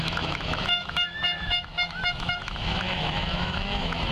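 Engines of large radio-controlled aerobatic planes running steadily as the planes hover nose-up. For about a second and a half near the middle, a high held tone with several notes sounds over them.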